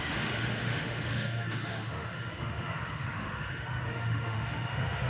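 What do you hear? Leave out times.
Background road-traffic noise.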